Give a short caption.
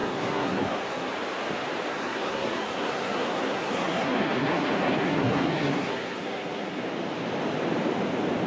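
Waves breaking and washing on a sandy beach, with wind.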